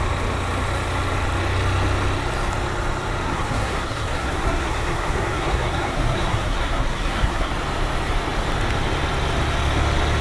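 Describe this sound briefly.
Honda CG Fan 160's air-cooled single-cylinder four-stroke engine running steadily under way, a low hum heard through the rider's helmet microphone along with steady wind and road noise.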